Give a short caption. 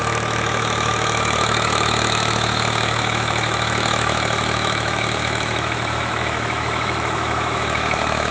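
Swaraj 744 FE tractor's three-cylinder diesel running steadily under load at about 1600 rpm, powering a threshing machine through its PTO as crop is fed in, with the thresher running alongside.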